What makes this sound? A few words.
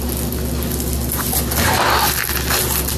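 slime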